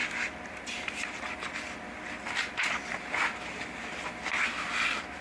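Paper pages of a plastic model kit's instruction booklet being turned and pressed flat by hand: a handful of short rustles and crinkles, the loudest about two and a half seconds in.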